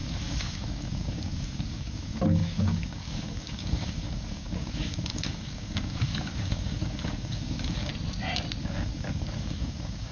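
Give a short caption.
Wood fire crackling in a fire pit, with a few sharp pops over a steady low rumble.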